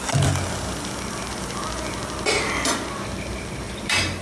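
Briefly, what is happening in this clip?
Steel slotted ladle clinking and scraping against a steel pot in irregular knocks as fried urad dal vadas are moved out of the hot oil into sugar syrup, with faint sizzling between the knocks.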